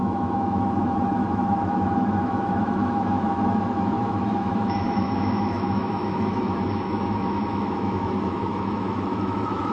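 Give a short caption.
Minibus interior on the move: steady engine and road noise with a sustained whine, heard from inside the cabin.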